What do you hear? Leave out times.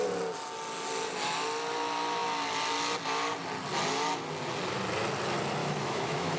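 Demolition derby cars' engines revving hard together, several notes rising and falling at once, with occasional knocks of metal on metal and some tyre squeal.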